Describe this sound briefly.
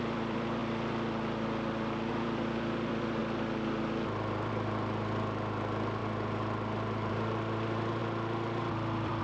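Push lawn mower's small gasoline engine running on brake parts cleaner, its pitch shifting in a few sudden steps.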